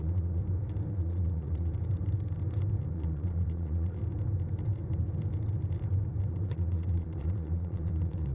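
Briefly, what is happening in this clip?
Car cabin noise while driving: a steady low rumble of engine and tyres on the road.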